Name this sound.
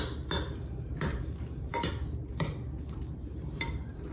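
fork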